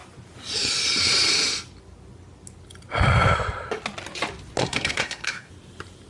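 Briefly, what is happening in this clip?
Handling noise as a phone camera is moved to a window: a breathy rustle.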